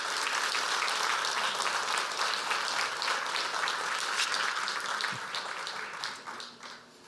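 Audience applauding, a dense patter of many hands clapping that dies away over the last second or two.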